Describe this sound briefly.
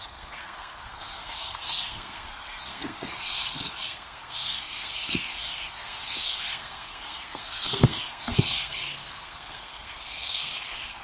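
Woodland birds chirping and singing, a steady run of short high calls one after another. A few dull thumps are mixed in.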